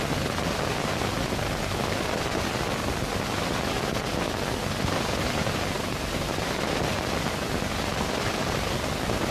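Steady hiss from an old film soundtrack, with a few faint crackles and pops scattered through it.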